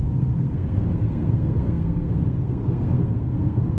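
Steady low rumble of road and engine noise heard from inside a car cruising at highway speed.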